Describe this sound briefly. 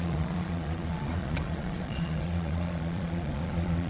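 A few light metallic clicks and ticks as piston rings are turned by hand in the grooves of an aluminium piston, over a steady low background hum.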